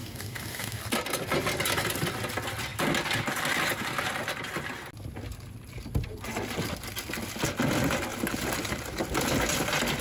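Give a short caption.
Wire crab trap being hauled aboard by its rope: water splashing and dripping off the mesh, and the wire cage knocking and clattering against a galvanized washtub as blue crabs are shaken into it, with scattered sharp knocks throughout.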